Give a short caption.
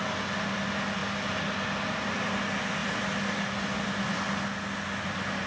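John Deere X9 tracked combine harvester running under load while harvesting wheat: a loud, steady drone of engine and threshing machinery with an even low hum.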